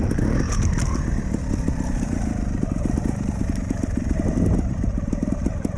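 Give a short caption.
Trials motorcycle engine being ridden.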